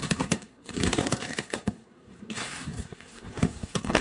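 Butter knife sawing and scraping through packing tape on a cardboard box: rapid scratchy clicks and scraping in several runs, with a brief tearing rasp near the middle.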